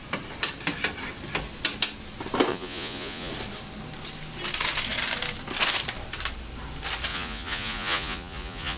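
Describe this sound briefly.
Metal spatula and steel toast mold knocking and scraping on a flat-top griddle.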